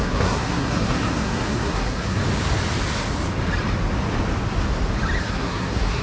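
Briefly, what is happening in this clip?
Ocean waves breaking and washing over the boulders of a rock jetty, with wind buffeting the microphone.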